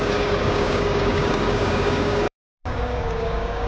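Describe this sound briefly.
Ropa Tiger 6S sugar beet harvester running at work, a steady drone of its diesel engine and drives with a whine held at one pitch.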